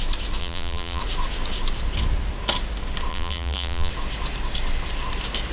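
Tissue paper dampened with isopropyl alcohol being rubbed and scrubbed over a laptop's copper heatsink plate, a faint, irregular scratchy rustle with a few sharper ticks, as old thermal paste is wiped off.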